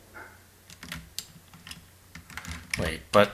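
Computer keyboard keys being typed in scattered strokes: a few clicks about half a second in, then a quicker run near the end, the last of them the loudest.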